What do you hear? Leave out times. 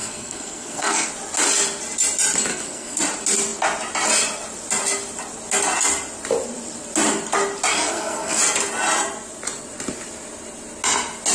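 Kitchen utensils and dishes clinking and clattering in sharp irregular knocks as cooked litti are lifted out of the pan onto a plate.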